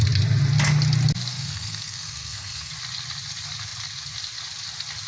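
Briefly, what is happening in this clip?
Floured tiny impun fish deep-frying in hot oil in a wok: a steady sizzle.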